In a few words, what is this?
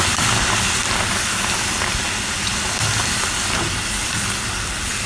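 frying pan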